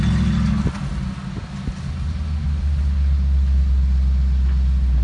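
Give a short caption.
1966 Chevrolet 60 grain truck's engine running as the truck drives.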